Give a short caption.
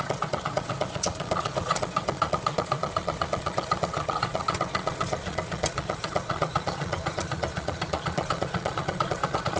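Wilesco D15 toy live-steam engine running steadily with a rapid, even beat, together with the light mechanical rattle of the tin ferris wheel it drives; a couple of sharper clicks stand out.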